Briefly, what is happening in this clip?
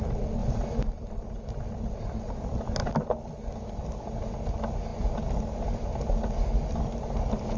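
Gravel bike tyres rolling over a gravel road, a steady low rumble and crunch with wind buffeting the microphone.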